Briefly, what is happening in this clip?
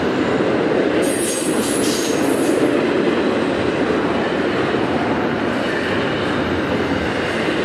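Union Pacific double-stack container train rolling past close by: a steady, loud rumble and clatter of steel wheels on rail.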